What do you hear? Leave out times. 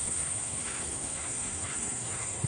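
Horse's hooves striking arena sand.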